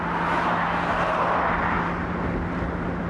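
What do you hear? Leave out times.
Wind and road noise on a bike-mounted camera while riding, with an oncoming pickup truck towing a trailer passing.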